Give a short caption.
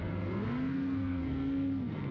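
Snowmobile engine revving up and down again and again as the throttle is worked while riding in deep snow, its pitch rising and falling in quick swells.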